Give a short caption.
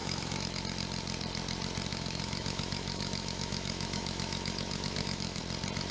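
Homemade 60 cm³ three-cylinder model engine, built after a large ship's diesel, running steadily at a fast, even beat with a faint steady whine over it.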